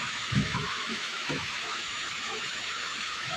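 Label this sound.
rain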